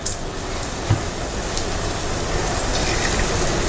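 Balls of urad dal batter frying in hot oil on a lower-medium flame: a steady sizzle with scattered small pops and crackles.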